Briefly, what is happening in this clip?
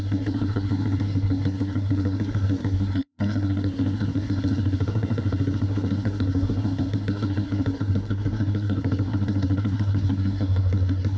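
Land-speed-record motorcycle engine idling steadily while the bike stands still.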